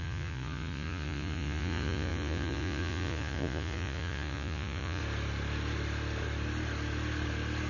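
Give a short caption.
Motorcycle engine running steadily under way on a rough dirt road.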